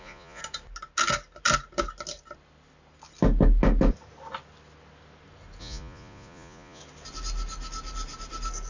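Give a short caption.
Metal parts and tools knocked and set down on a workbench.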